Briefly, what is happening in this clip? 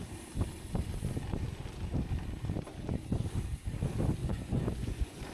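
Wind rushing over the microphone of an e-mountain bike descending a dirt trail at speed, with tyres rolling on dirt and irregular knocks and rattles from the bike over bumps.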